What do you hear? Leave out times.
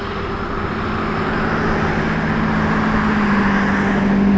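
Bombardier Dash 8-400AT airtanker's twin Pratt & Whitney PW150A turboprops in a low flyby.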